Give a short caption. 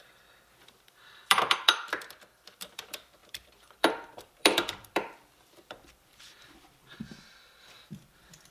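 Metal hand tools, a wrench and pliers, working on the brake cable clamps: irregular clicks and clanks of metal on metal in bursts.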